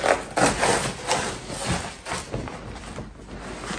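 Grocery packaging rustling and crinkling as it is handled, a run of short rustles that thins out and grows quieter after about two seconds.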